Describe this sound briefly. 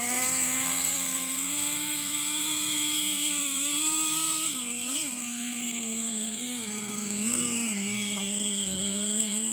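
Radio-controlled rock crawler truck's motor and drivetrain whining as it drives, the pitch rising and falling with the throttle.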